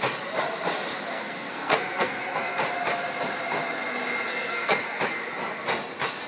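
JR E751-series electric train rolling slowly into the station. Its wheels clack over the rail joints in close pairs of knocks as each bogie's two axles cross, over a steady rolling noise.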